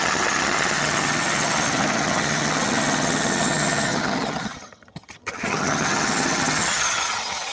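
Corded reciprocating saw cutting through wooden roof decking planks. It runs steadily for about four and a half seconds, stops, then runs again for about two seconds before winding down, with a few faint knocks near the end.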